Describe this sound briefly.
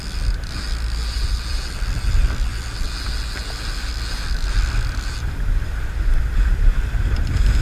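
Steady low rumble of wind and choppy sea around a small fishing boat.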